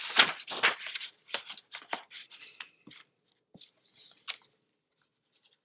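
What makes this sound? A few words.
paper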